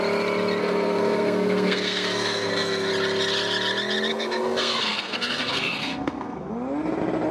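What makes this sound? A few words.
car engine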